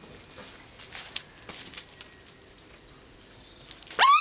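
Springer spaniel puppy giving a loud, high-pitched whine near the end that slides sharply up in pitch and then holds; before it, only faint scuffs and a single sharp click.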